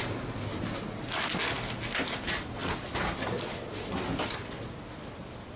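A bristle brush held flat dabbing short strokes of oil paint onto canvas: a run of soft, irregular scrapes and taps, thickest in the middle, over a faint low hum.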